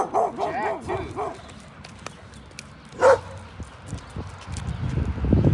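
A small dog barking: a sharp bark, then a quick run of high yips that waver up and down in pitch, and another single bark a little over two and a half seconds in. A low rumble builds toward the end.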